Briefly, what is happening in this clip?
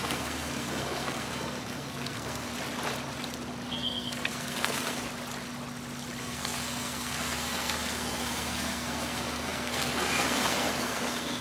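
A boat's motor running at a steady low hum, with water rushing and splashing along the hull.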